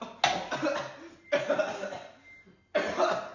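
Teenage boys coughing and gagging after swallowing a revolting homemade drink, in a series of sharp fits about a second apart.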